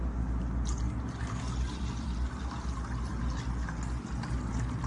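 Water being poured steadily into a stone-coated cooking pot, splashing and running as the pot fills.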